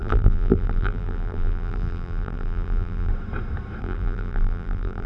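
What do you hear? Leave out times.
Airflow rushing past the canopy of a Schempp-Hirth Discus glider, heard from inside the cockpit.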